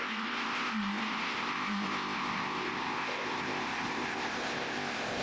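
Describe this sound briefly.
Mazda RX-8's two-rotor rotary engine in a dyno pull on a rolling road.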